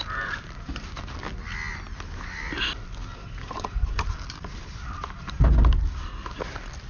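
Close handling noise of tree-climbing gear: scattered clicks and rustles of straps and buckles at the boots, and of a saw lifted from a coil of rope. A heavy low bump comes about five and a half seconds in.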